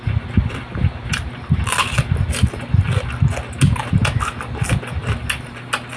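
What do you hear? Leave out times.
Close-up mouth sounds of a person biting and chewing raw cucumber: irregular crisp crunches and wet clicks, with a faint steady low hum beneath.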